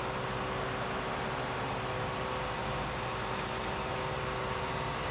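Flatbed lorry's diesel engine running steadily to drive its truck-mounted hydraulic crane while the crane lifts a load, a steady drone with a faint constant whine.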